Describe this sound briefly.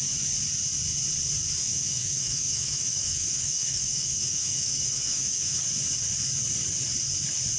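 Steady night chorus of insects such as crickets, a continuous high-pitched trill with a fainter steady tone below it.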